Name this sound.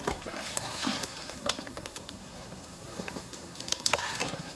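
paper bag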